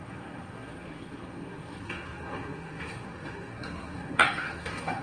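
Wire whisk scraping and tapping in a stainless steel bowl of thick spice and gram-flour paste: a few faint ticks, then one sharp clink about four seconds in and two lighter ones after it.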